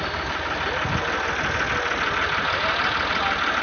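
Massey Ferguson 260 tractor's diesel engine running steadily.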